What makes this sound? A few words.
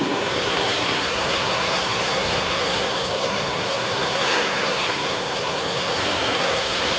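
hand dryer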